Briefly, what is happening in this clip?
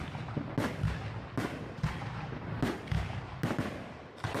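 Fireworks display.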